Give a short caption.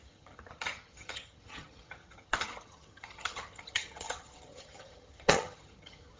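Eating and table-handling noises: mouth sounds from chewing green mango, and scattered clicks and knocks as things are moved on a wooden cutting board.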